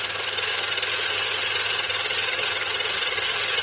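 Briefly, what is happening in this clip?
Small metal lathe running with a steady motor hum while a tool bores out the hole in a metal lever.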